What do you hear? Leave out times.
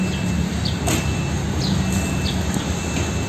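Background ambience: faint, short falling bird chirps repeat irregularly over a steady low hum and a faint intermittent high tone, with no clear tool sounds.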